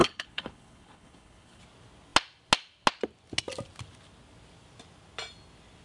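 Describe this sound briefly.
An axe driven into a wooden handle block by blows on its poll from a wooden baton and a hammer, splitting the wood down. The sharp strikes come in irregular bursts, sometimes several in quick succession.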